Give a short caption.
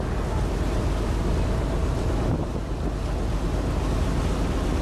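Steady wind buffeting the microphone at the open rail of a moving passenger ferry, over the rush of choppy harbour water and a low rumble.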